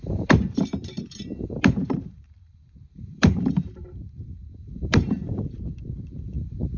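Sledgehammer striking the wall of a wooden shipping crate, four loud blows about a second and a half apart, with smaller knocks between them.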